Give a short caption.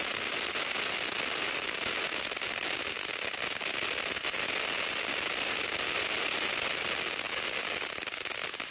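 Atomic Salsa ground fountain firework burning: a steady hiss of spraying sparks with scattered crackles and pops.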